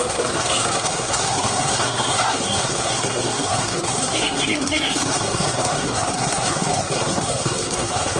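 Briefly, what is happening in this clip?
Steady engine drone from motor vehicles running alongside racing bullock carts.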